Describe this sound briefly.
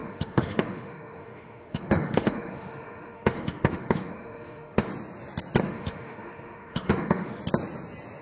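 Aerial fireworks display.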